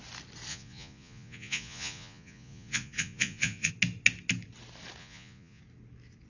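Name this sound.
clicking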